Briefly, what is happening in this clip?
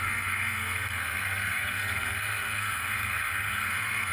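Sprint car engine heard onboard at racing speed, its pitch rising and falling with the throttle through the turns.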